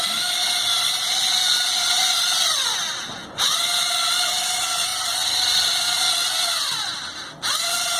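LEGO Mindstorms NXT servomotors driving a reduction gear train, a small gear turning a large one, that works a walking robot's legs: a steady motor whine with gear noise. Twice the whine slides down in pitch and sags, then it cuts back in suddenly, at about three and a half and seven and a half seconds in.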